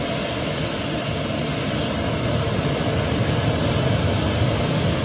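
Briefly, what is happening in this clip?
Boeing P-8A Poseidon's twin CFM56 turbofan engines whining steadily at taxi power as the jet rolls along the ramp.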